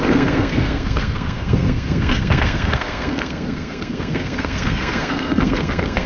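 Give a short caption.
Wind rushing over a camera microphone as a mountain bike rolls down a dirt singletrack, with tyre noise over gravel and leaf litter and a few sharp knocks as the bike hits bumps.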